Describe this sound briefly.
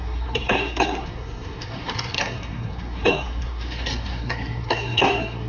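Ice cubes dropped one at a time into glass tumblers, each landing with a sharp clink, about ten at uneven intervals. A steady low hum runs underneath.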